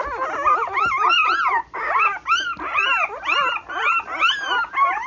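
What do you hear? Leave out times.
Several young puppies squawking and whining together, many high calls that rise and fall and overlap without a break: the puppies are hungry and want to nurse.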